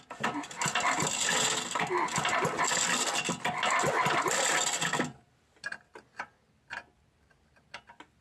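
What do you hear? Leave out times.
5 hp Briggs & Stratton engine cranked over on its recoil pull-starter in three spells, with its spark plug out and grounded on the cylinder head for a spark test, so it turns over without firing. Scattered clicks come in the pauses between pulls.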